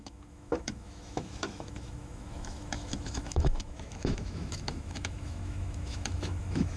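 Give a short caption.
Irregular clicks, knocks and rattles of hands handling parts under a car's hood while fitting a power steering reservoir and its hoses, over a low steady background.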